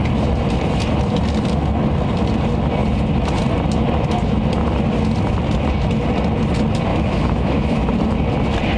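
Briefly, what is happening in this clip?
Steady running noise inside a Nozomi Shinkansen carriage at high speed: a low rumble with hiss on top.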